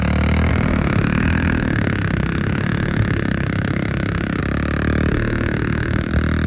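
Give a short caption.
ATV engine running at high revs as its tyres spin in deep mud, the machine stuck.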